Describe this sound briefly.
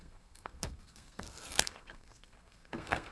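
Plastic packing tape being handled: pulled, crinkled and snipped with scissors, giving faint, irregular crackles and clicks.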